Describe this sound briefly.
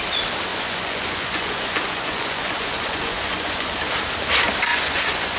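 Steady outdoor hiss with small birds chirping briefly a few times.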